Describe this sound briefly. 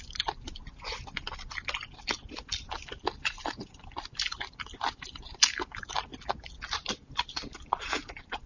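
Close-miked eating sounds from someone eating braised beef marrow bones.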